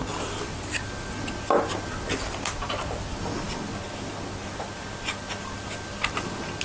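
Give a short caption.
A few light taps and clicks of small plywood model parts and a plastic glue bottle being handled on a tabletop.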